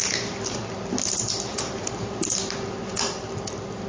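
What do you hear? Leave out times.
Plastic wrapping crinkling and crackling in irregular bursts as the layers of an LOL Surprise ball are peeled and torn off by hand.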